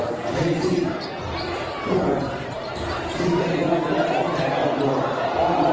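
A basketball bouncing on a hardwood gym court amid crowd chatter and voices.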